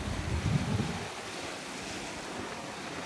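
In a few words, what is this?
wind and surf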